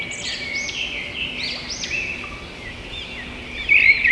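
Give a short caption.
Birds chirping and singing.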